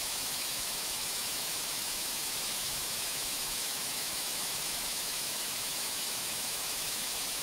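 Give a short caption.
Waterfall: an even, unbroken rush of falling water, heavy on the hiss.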